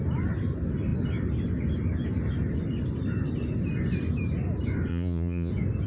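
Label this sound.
birds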